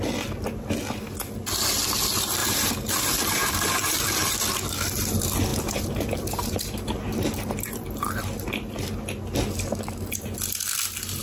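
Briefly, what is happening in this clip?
Close-miked chewing and crunching of Lay's potato chips, a steady crackle of crisp chips breaking between the teeth.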